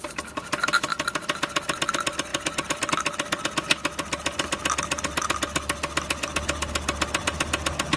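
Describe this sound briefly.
Miniature live-steam traction engine running smoothly, its exhaust beating fast and even.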